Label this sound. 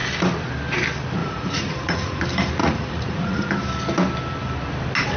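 spoon stirring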